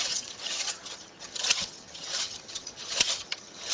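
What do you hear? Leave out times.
A 35mm film strip being pulled out of the spiral of a plastic developing reel.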